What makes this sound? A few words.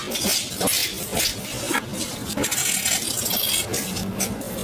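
knife scraping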